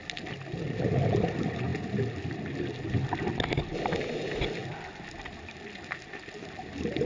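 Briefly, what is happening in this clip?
Muffled underwater sound recorded through a dive camera's housing.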